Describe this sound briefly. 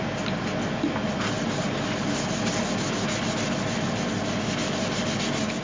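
Belt grinder running while a steel knife blade is ground against the belt.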